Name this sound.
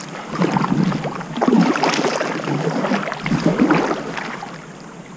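kayak paddle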